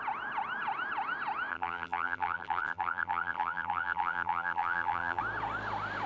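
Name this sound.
fire engine siren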